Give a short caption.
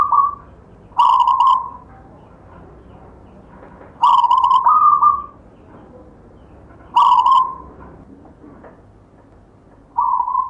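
Zebra dove (perkutut) cooing.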